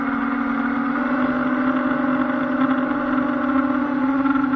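A multirotor camera drone's motors and propellers hum steadily in flight, with a slight shift in pitch about a second in.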